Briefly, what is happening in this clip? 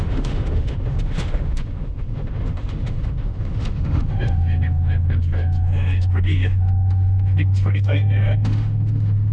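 Pickup truck driving along a gravel road, a steady low engine hum with road noise.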